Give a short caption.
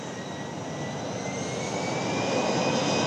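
Airbus A320's twin turbofan engines at takeoff thrust as the airliner rolls down the runway.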